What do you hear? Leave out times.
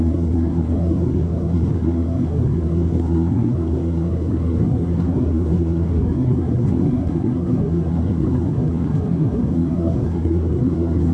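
Steady low drone inside the cabin of a Boeing 737-700 in flight, from its CFM56-7B jet engines and the airflow over the fuselage, even throughout with no changes.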